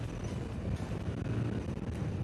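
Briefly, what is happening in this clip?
TVS Apache RTR 160 motorcycle's single-cylinder engine running steadily while riding, heard under a constant low rumble of wind and road noise.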